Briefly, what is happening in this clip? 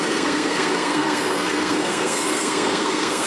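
Tarpaulin-covered BOXN freight wagons of an Indian Railways goods train rolling steadily past at close range: a continuous rumble of steel wheels on rail, irregular clicks over rail joints and intermittent high wheel squeals.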